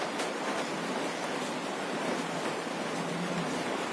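Steady, even hiss of background noise with no distinct event.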